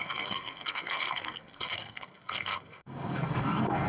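Plastic snack bag of chicharon (pork rinds) crinkling and crackling as it is crumpled in the hands. It cuts off about three seconds in, giving way to a softer steady hiss.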